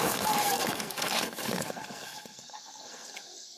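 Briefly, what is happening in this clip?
Small RC car driving, heard from on board: its electric motor whines, rising and falling in pitch with the throttle, over a rattling rumble of the wheels on the ground.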